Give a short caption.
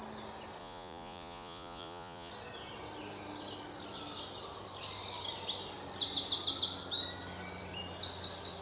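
Birds chirping throughout.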